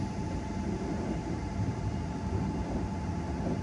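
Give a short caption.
Korail electric commuter train passing close by over a level crossing: a steady low rumble of wheels on the rails that grows slightly louder.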